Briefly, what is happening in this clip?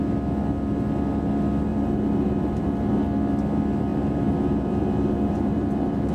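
Airbus A320's turbofan engines at climb thrust, heard from inside the cabin over the wing: a steady drone of engine hum and rushing air, with low steady tones and no change in level.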